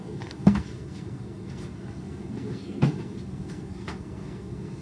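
Dull knocks of a plastic food tub and utensils set down on a countertop: one sharp thump under a second in, another about three seconds in, and a few light clicks, over a steady low hum.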